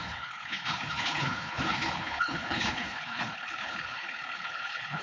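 Kubota M6240 tractor's diesel engine running steadily as the tractor pushes soil with its front dozer blade, with scattered knocks over the engine noise.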